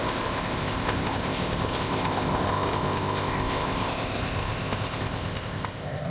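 Steady street noise with traffic, an even rushing haze. About five and a half seconds in, a click, and then a guitar starts picking notes.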